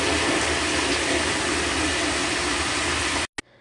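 Handheld shower head spraying water into a plastic bucket as it fills, a steady hiss of spray on water. It cuts off suddenly near the end.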